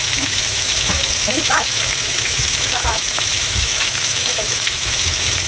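Chicken pieces frying in oil in a cast-iron skillet, a steady sizzling hiss.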